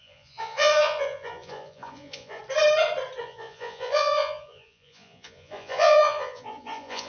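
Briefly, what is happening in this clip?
Caged francolin (teetar) calling.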